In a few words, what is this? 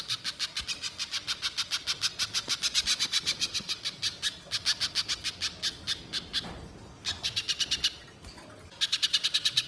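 spiderhunter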